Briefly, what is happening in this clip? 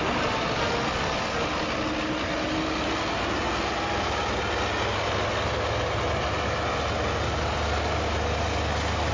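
A snow-clearing tractor's diesel engine running steadily.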